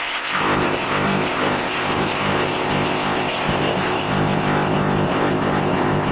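Steam locomotive, LNER A1 No. 4472 Flying Scotsman, letting off steam: a steady rushing hiss with a low rumble, growing louder about half a second in.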